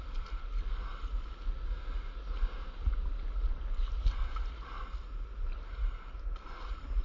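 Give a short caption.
Small waves lapping and sloshing close to a microphone riding low on the sea surface, in irregular soft splashes, over a steady gusty wind rumble on the microphone.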